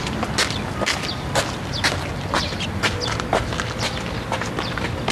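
Eurasian tree sparrow pecking millet seed off a concrete post: sharp, irregular taps of its beak, about two or three a second.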